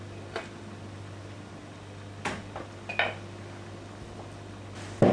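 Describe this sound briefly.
Scattered light clicks and taps of kitchen utensils: a silicone whisk scraping and tapping a saucepan while egg-yolk custard is poured into whipped cream in a stainless steel mixing bowl.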